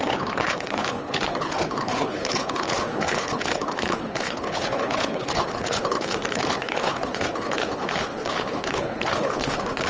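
A crowd clapping hands in a dense, irregular patter, with voices mixed in.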